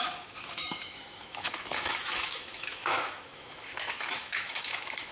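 Flaked almonds dropped into the stainless-steel bowl of a small electric grinder, landing as scattered light clicks and rustles against the metal, with the plastic tub they come from being handled. The grinder motor is not running.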